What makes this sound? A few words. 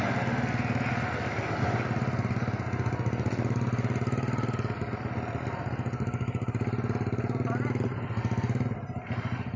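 motorcycle engine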